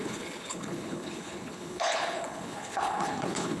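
Liquid plant extract trickling from a plastic bowl into a plastic jar, then two sharp knocks with a short ring, about a second apart, in the second half.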